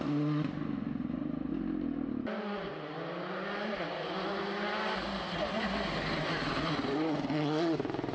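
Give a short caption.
Rally car engines revving hard, pitch climbing and dropping over and over as the cars go up and down through the gears.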